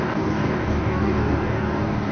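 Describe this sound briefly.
Outrigger fishing boat's engine running steadily while under way, a constant low drone under an even rush of noise.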